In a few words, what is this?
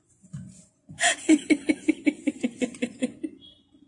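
laughter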